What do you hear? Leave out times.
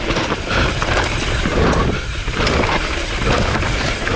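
Mountain bike ridden down a rough trail: wind buffeting the camera microphone over the rumble of tyres on dirt and stones, with a constant clatter of chain and frame rattling over bumps.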